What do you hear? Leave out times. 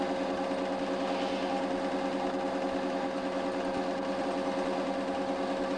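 8mm film projector running steadily: an even mechanical whirr with a steady hum and a fine, rapid flutter from the film being pulled through the gate.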